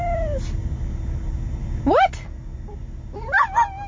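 A small dog howling and 'talking': a short call that slides down in pitch, a rising whoop about two seconds in, then a couple of quick louder yelps near the end that run into a long call sliding down in pitch.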